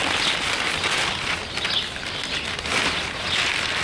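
Newspaper pages rustling and crackling as they are shaken and folded by hand, in irregular bursts.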